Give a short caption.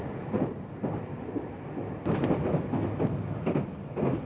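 Cabin noise of a Meitetsu 2000-series μSKY electric train running at speed: a steady rumble with rapid clattering of the wheels over rail joints.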